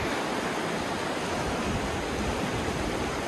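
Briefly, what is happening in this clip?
Steady rushing noise of the Indus River in full flood, fast floodwater flowing past the bank.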